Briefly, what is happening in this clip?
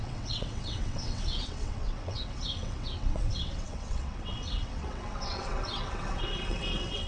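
Small birds chirping repeatedly in short high calls.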